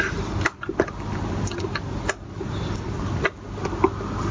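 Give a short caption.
Hands tapping, brushing and rubbing against each other and against a shirt during signing: an irregular string of short sharp taps and rustles over faint room tone.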